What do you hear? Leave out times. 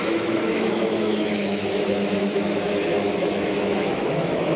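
Race car engines running past on the circuit's main straight, their pitched notes shifting and overlapping as the cars go by, with grandstand crowd chatter underneath.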